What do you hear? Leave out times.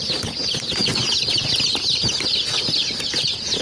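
A box full of baby chicks peeping nonstop, a dense chorus of short, falling cheeps. Cardboard rustles and scrapes as the shipping box flaps are handled.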